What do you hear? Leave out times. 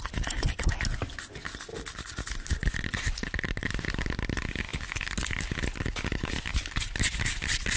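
Long fingernails scratching and tapping on the skin of a whole apple close to the microphone: a dense, steady run of small scrapes and clicks.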